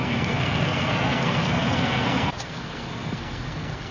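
Idling motor-vehicle engines, a steady low hum. It cuts off abruptly a little before two and a half seconds in, leaving a quieter steady engine-and-road background.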